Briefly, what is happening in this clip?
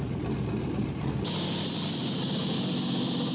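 Chevrolet 5.3-litre LS V8 running on an engine stand just after its first start, idling smoothly.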